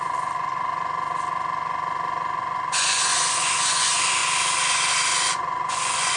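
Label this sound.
airbrush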